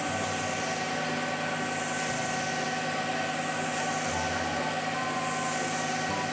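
Concrete mixer truck's diesel engine running steadily, with a thin constant whine over it, while the truck discharges concrete down its chute.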